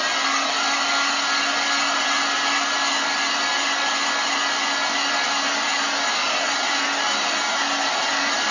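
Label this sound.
hair dryer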